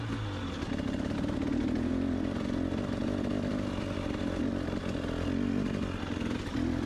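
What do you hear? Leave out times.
KTM 300 XC-W two-stroke dirt bike engine running under way on a rocky trail, its pitch rising and falling with the throttle, with some clatter over the rough ground.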